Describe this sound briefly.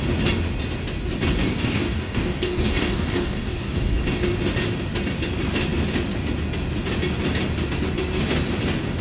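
Empty rock hopper cars of a freight train rolling past, their steel wheels clattering steadily over the track and the crossing diamonds.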